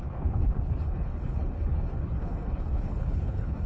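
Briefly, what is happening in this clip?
Steady low rumble of a car's engine and tyres heard from inside the cabin while driving at highway speed.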